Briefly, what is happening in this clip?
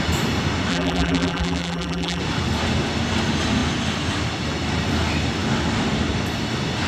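A freight train of covered hopper wagons rolling past, a steady, continuous noise of wheels running on the rails.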